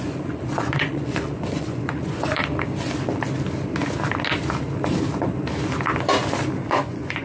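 Spatula stirring raw peanuts coated in damp gram flour and spices in a bowl: irregular scrapes and clicks as the nuts knock about, over a steady low hum.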